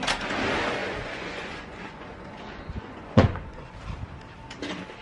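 Rustling for about a second, then a single heavy thump about three seconds in, with a sharp click near the end.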